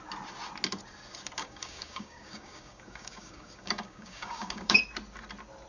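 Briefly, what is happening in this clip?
Small clicks and rattles of a ball-type tripod head being turned and fitted by hand onto a wooden block.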